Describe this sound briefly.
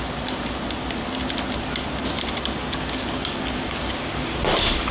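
Small hard-plastic LED video light panels (Andoer W49) being handled and fitted together by their shoe mounts.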